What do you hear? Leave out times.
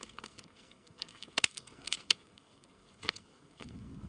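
Dry split wood and bark being handled and laid onto a small campfire: scattered snaps, cracks and rustles.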